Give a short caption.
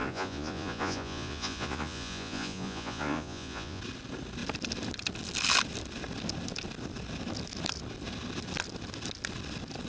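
Storm-force wind, around force 10 (50 knots), blasting the rig-mounted camera's microphone as a windsurf board planes through rough chop, a constant rush of wind and water broken by frequent sharp knocks and slaps of the board and spray.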